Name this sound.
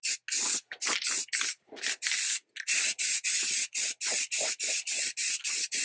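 spray paint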